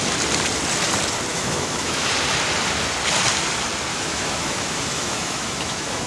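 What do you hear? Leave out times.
Ocean surf washing against a rocky shore.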